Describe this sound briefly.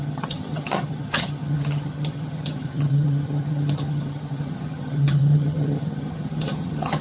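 Computer keyboard and mouse clicking at irregular intervals, about a dozen sharp clicks, over a steady low hum.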